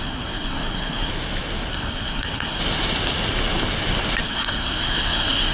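Steady wash of surf against the rocks, with two pairs of sharp clicks from handling a hooked tautog while unhooking it. The second click, about two and a half seconds in, is the loudest; the second pair comes about two seconds later.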